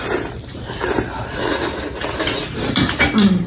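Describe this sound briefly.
Chopsticks and spoons clicking and scraping against ceramic bowls while noodle soup is eaten, with soft slurps of noodles and broth.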